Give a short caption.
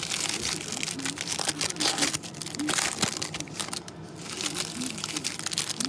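Foil trading-card pack wrappers crinkling and tearing as packs are ripped open and handled by hand, in several long stretches with short pauses between.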